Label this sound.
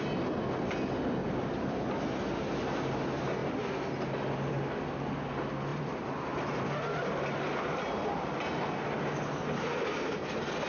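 freight train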